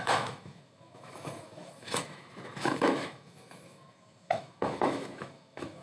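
Cardboard smartphone boxes and their lids being handled and set down on a wooden tabletop: a string of sharp knocks and light clatters, about half a dozen, with brief rustles between them.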